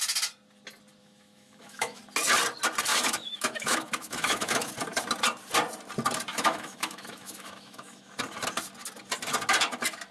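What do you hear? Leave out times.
A long run of irregular sharp clicks and knocks from sheet metal being handled.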